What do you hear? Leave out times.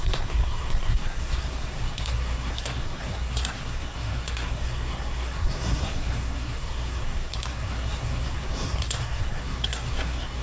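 Computer mouse clicking a dozen or so times at an irregular pace as buttons are pressed in an on-screen calculator, over a steady low hum.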